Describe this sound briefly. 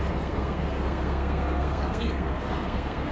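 A motor boat's engine running steadily under way, a constant low rumble mixed with rushing wind and water noise.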